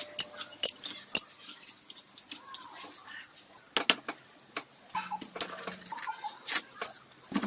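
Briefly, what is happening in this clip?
Metal engine parts on a motorcycle's cylinder head clinking and tapping as they are handled, with scattered light metallic clicks.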